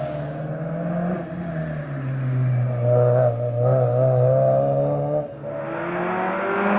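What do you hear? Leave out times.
Porsche 968 CS's 3.0-litre four-cylinder engine revving hard as the car drives past at speed.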